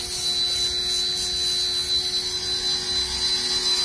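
A small Ryobi electric pressure washer running steadily, with a high whine over a hiss of soapy water spraying from a short gun's soap tip onto a car's body panels.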